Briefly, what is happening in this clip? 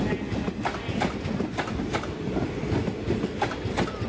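Indian Railways sleeper-class passenger coaches running past at speed: a steady heavy rumble with frequent, irregular clickety-clack of the wheels striking rail joints.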